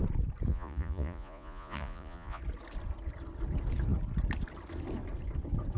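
Wind rumbling on the microphone over open water, with irregular sharp knocks and splashes from canoe paddling.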